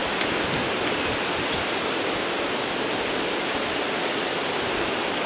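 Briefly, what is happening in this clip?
Steady rushing noise of sea surf and wind, even throughout with no clear breaks.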